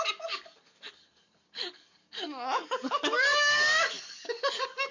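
Several people laughing hard. About two and a half seconds in, one voice breaks into a long, high-pitched laughing cry that rises and holds for about a second, then drops back into short bursts of laughter.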